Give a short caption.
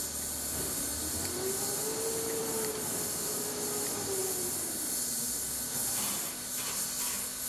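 Steady machine hiss and low hum.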